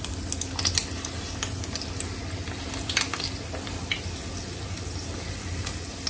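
Battered corn dogs deep-frying in hot oil in a pan: a faint, steady sizzle with scattered small pops and crackles.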